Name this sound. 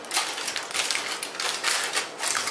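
aluminium foil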